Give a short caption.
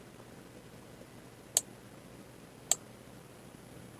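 Computer mouse clicking: about ten single, sharp clicks spaced irregularly.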